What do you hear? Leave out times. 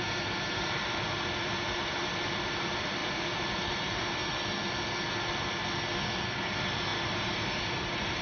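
Electric blower forcing air up through a bottom-blast charcoal forge fire: a steady rushing roar with a thin high whine. It runs at a single fixed speed that the maker finds too strong, so it burns through the charcoal quickly.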